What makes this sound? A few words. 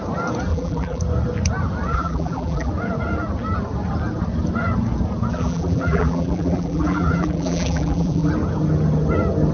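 birds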